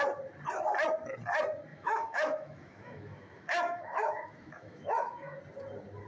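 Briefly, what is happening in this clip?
Dogs barking.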